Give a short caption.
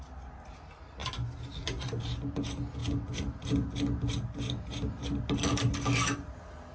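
Hands and metal trim of a shower valve scraping and rubbing in short, irregular strokes.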